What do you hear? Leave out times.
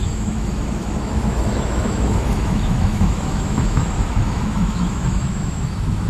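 Outdoor ambience: a steady high insect trill with short regular breaks over a low steady hum.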